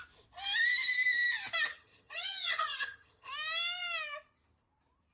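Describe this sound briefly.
A toddler crying.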